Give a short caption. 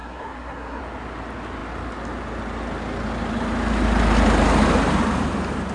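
A car passing on the road.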